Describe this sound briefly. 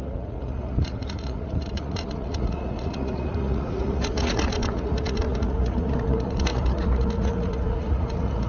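Electric scooter riding along.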